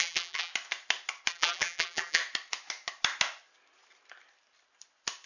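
Rapid, even tapping on an orchid pot, about seven taps a second, settling the backfilled bark around the roots. It stops about three seconds in, with two more taps near the end.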